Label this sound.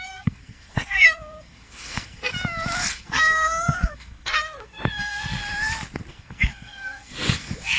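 cat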